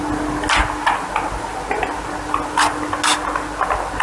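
Scissors snipping a thin plastic transparency sheet: a few faint, sharp clicks at uneven intervals, the clearest about three quarters of a second in and around three seconds in.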